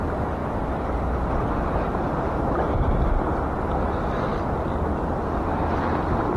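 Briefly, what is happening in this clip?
Steady rush of flowing river water, with low wind rumble on the microphone.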